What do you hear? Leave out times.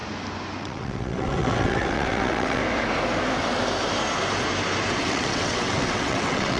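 High Speed Train sets passing at speed: a steady rumble of wheels on rail with a low diesel drone that fades away.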